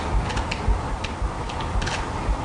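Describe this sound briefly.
Chalk tapping and scraping on a blackboard as arrows are drawn: scattered sharp clicks.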